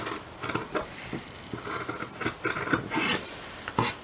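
Large fabric scissors cutting along the edge of cotton fabric backed with sticker paper: a run of quiet, irregular snips and scrapes.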